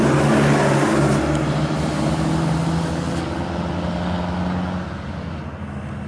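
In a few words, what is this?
truck engine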